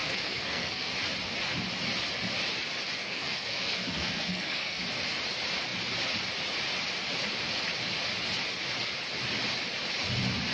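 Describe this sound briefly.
Heavy rain pouring down steadily in a downpour, with water running off a roof edge. Low rumbles come and go.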